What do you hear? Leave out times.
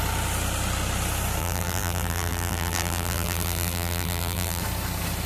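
A John Deere tractor's diesel engine runs steadily, pulling and powering a mini round baler as it picks up loose straw.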